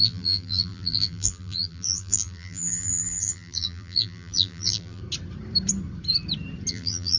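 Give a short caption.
Male Van Hasselt's sunbird (kolibri ninja) singing: a fast, high-pitched stream of sharp chirps and twitters with short pauses.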